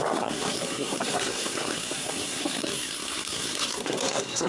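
Road bike descending at speed: a steady rush of wind and tyre noise, with scattered sharp clicks and rattles from the bike. The rush eases off in the middle and builds again near the end.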